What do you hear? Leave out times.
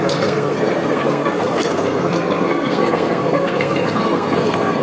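A pot of yellow soup boiling: steady bubbling, with a few small sharp pops.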